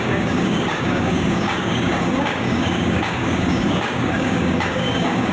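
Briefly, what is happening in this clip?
Paper bag making machine running: a steady mechanical clatter with regular sharp knocks.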